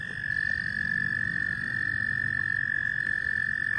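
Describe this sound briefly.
Frogs calling in long, steady, high-pitched calls that overlap one another.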